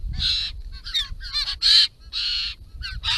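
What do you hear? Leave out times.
A group of White-winged Choughs calling at close range.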